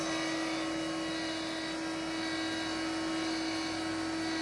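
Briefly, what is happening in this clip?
Bütfering AWS-C 1100 wide belt sanding machine starting up.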